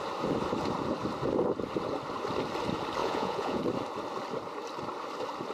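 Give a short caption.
River water rushing and splashing around a moving boat, with wind buffeting the microphone.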